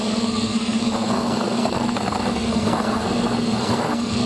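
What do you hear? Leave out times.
V-tail quadcopter's electric motors and propellers whining steadily, heard close up from the onboard camera.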